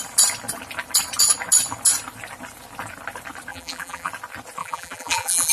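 A utensil clicking and scraping against a plate and a metal pan as chopped green onion is pushed into a simmering stew and stirred in. There are quick clusters of clicks in the first two seconds and again near the end, with quieter low bubbling in between.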